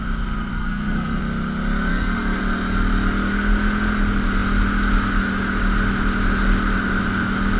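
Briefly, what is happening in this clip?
ATV engine running steadily under way on a dirt trail.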